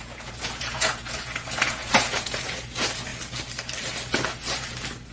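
Plastic packaging crinkling and rustling as it is handled, in irregular crackles with a few sharper ones about two and three seconds in.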